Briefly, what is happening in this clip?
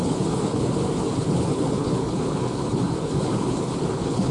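Steady tyre and road noise heard inside the cabin of a Renault ZOE electric car driving on a wet road. It grows slightly louder as the car picks up speed.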